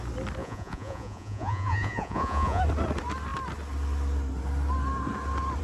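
Dune buggy engine running hard over sand, its hum growing louder about halfway through, with wind rushing over the microphone. Passengers yell and scream over it, with one long held scream near the end.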